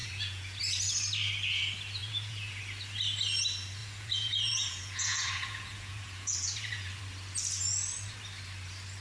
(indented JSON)
{
  "title": "Unnamed Road, Břeclav, Česko - Forest sounds",
  "date": "2020-03-23 16:36:00",
  "description": "Spring, forest, bird sounds",
  "latitude": "48.77",
  "longitude": "16.85",
  "altitude": "159",
  "timezone": "Europe/Prague"
}